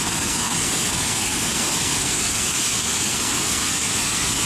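River water pouring through the open gates of a barrage and churning into whitewater below the piers: a loud, steady rush.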